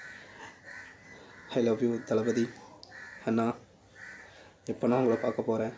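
A man's voice speaking in short phrases with pauses between them. Fainter hazy sounds fill the gaps.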